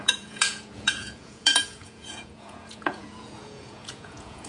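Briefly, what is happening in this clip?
Metal spoon clinking and scraping against a glass food container while noodle soup is scooped.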